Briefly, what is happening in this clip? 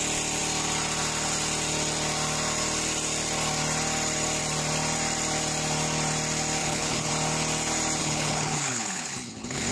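Two-stroke petrol chainsaw running at high revs, its engine note sagging and picking back up several times.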